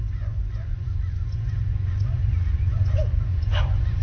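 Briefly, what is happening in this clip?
Low rumble of an approaching freight train's diesel locomotive, a GE ES44AC, growing louder.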